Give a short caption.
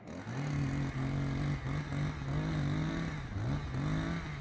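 A chainsaw revving up and down in several separate bursts as it cuts in the tree.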